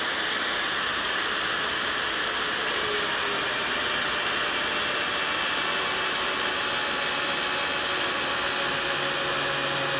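Magnetic drill running under load as an annular cutter bores through a steel frame, a loud, steady whir with faint whining tones in it.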